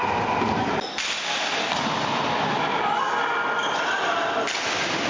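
Sound of a box lacrosse game in an echoing arena: voices calling out over the play, with four sharp knocks as the ball and sticks strike the floor or boards.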